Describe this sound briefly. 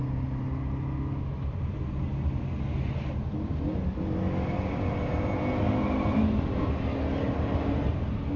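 Renault Mégane RS 265's 2.0-litre turbocharged four-cylinder engine heard inside the cabin under hard acceleration. Its pitch climbs with the revs and drops abruptly at each upshift, several times over.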